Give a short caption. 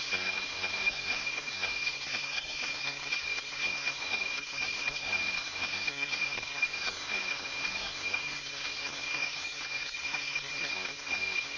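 NOAA 19 weather satellite's APT downlink, FM-demodulated to audio: a steady high tone near 2.4 kHz under heavy hiss.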